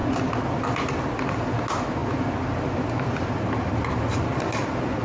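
A stick scraping and tapping against a plastic mixing cup as the leftover epoxy resin is scraped out into a mould: a scatter of light, irregular clicks, with one sharper click about one and a half seconds in.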